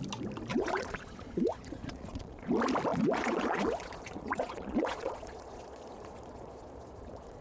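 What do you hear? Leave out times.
Watery mud poured from a clay jug, glugging and splashing in several spells with short lulls between.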